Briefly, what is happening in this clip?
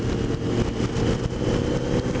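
Kawasaki motorcycle engine running at a steady cruise, heard from the rider's seat over wind and road noise. Its pitch rises and falls gently a couple of times.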